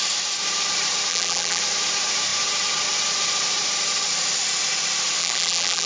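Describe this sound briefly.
Belt grinder running with a steel knife blade pressed against the abrasive belt: a steady hissing grind over the motor's hum, dipping slightly a few times.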